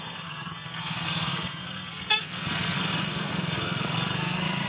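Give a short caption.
Road noise from riding on the back of a motorcycle in town traffic: engine, tyres and surrounding vehicles run steadily.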